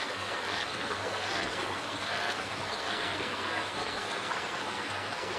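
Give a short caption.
Wetland ambience.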